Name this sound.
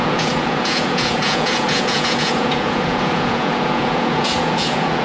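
aerosol spray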